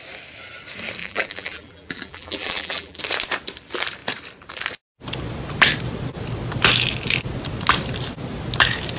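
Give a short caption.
Slime being poked, squeezed and pressed by hand, giving a run of sharp, irregular crackles and pops.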